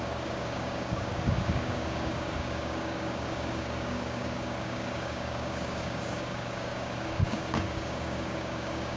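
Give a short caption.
A steady low hum.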